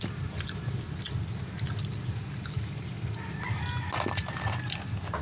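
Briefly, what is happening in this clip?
A cooked crab's shell being broken apart by hand and eaten: a few sharp cracks.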